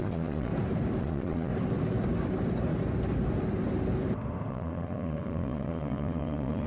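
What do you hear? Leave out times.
John Deere 4240 diesel tractor and John Deere 300 pull-type corn picker running steadily while picking ear corn.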